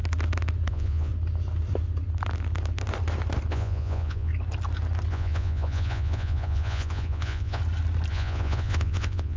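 Close-up chewing of a chicken sandwich, with wet mouth clicks and smacks, over a steady low hum.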